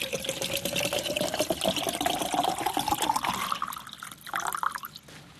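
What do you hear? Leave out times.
Water pouring into a wide-mouth plastic water bottle.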